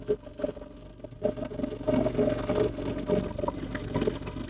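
Small boat moving on water: a low steady rumble with faint, irregular knocks.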